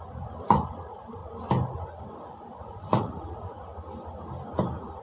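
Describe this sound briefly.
Kitchen knife chopping an angled luffa into chunks on a wooden cutting board: six sharp knocks of the blade striking the board, unevenly spaced.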